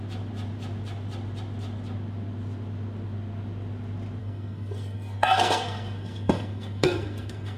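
Stainless steel kitchen pans clanking as they are handled: one loud ringing clang about five and a half seconds in, then two shorter clanks. A steady low hum runs underneath.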